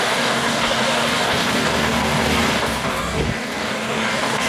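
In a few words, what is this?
bulldozer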